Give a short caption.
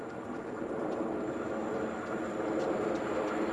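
An ET22 electric locomotive and its train passing close at speed.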